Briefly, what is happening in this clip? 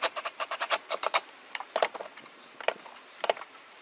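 Ryobi cordless drill driving screws through a hand rail's mounting bracket into an RV wall, in several short bursts of rapid clicking.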